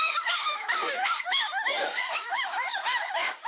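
A litter of Cane Corso puppies crying together, many high whines and yelps overlapping without a break. The puppies are hungry and crying to be fed.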